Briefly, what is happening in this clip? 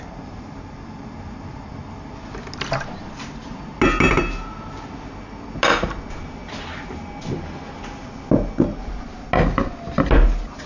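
Kitchen knife on a wooden cutting board: scattered knocks and taps as garlic cloves are crushed under the flat of the blade.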